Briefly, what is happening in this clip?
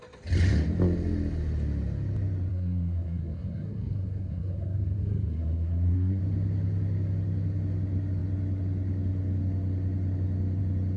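Ford 4.9-litre (300 ci) fuel-injected inline-six breathing through true dual exhaust with Flowmaster 40 Series mufflers and no catalytic converters. The starter cranks briefly.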